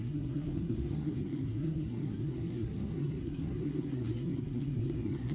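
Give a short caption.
Steady, deep cabin roar of a Boeing 757-200 jetliner climbing after takeoff, heard from a seat over the wing: engine and airflow noise.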